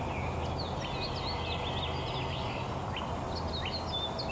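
Small birds chirping, a quick stream of short notes, over a steady low hum.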